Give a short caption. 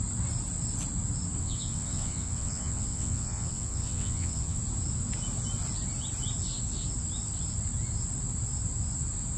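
A steady, unbroken high-pitched insect chorus, with a faint low rumble beneath it.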